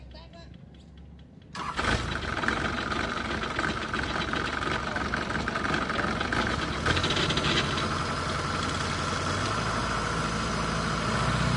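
Engine of a riding paddy-field tractor with cage wheels and a rotary tiller, running loud and steady as it works through the mud. The sound jumps up suddenly about two seconds in.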